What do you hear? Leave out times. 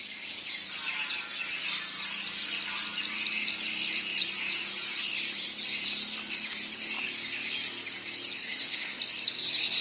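A continuous high-pitched chorus of chirping insects and birds.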